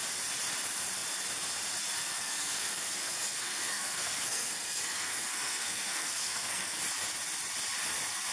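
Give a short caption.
Hypertherm Powermax45 plasma torch on a CNC table cutting 5/16-inch steel plate: a steady, loud hissing roar of the plasma arc and compressed air.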